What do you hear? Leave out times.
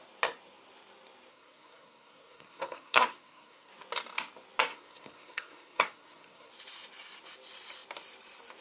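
Small steel lock parts of an old shotgun being handled: scattered light clicks and knocks of metal pieces set down and fitted together, with a few stretches of rubbing and scrubbing as the parts are wiped clean.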